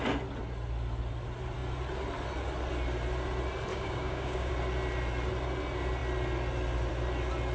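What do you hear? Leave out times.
Heavy diesel engines of an excavator and dump truck running steadily with a deep drone.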